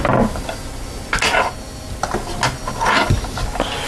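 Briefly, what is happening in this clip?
Plastic Lego bricks clicking and knocking as pieces are handled and pressed together: a scattering of separate clicks.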